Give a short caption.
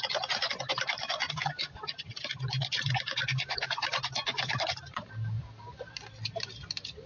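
A metal spoon beating raw eggs in a glass dish.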